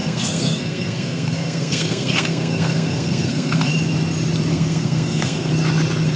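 Outdoor ambience: a steady low hum with faint high-pitched insect-like tones and scattered small clicks and rustles.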